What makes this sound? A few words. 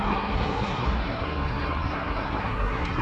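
road traffic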